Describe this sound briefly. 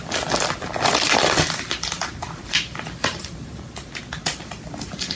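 Plastic card-sleeve pages of a ring binder crinkling and rustling as baseball cards are slid into their pockets, with scattered small clicks.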